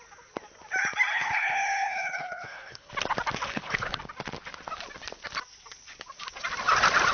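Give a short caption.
Free-range desi chickens clucking.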